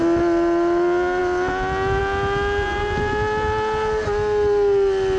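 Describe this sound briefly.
Racing motorcycle engine at high revs, heard from the bike itself, with wind rushing over the mic.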